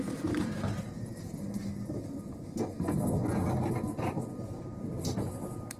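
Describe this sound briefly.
Cabin ambience inside a Class 390 Pendolino electric train at the platform with its doors closed, waiting to depart. Scattered clicks and knocks run through it.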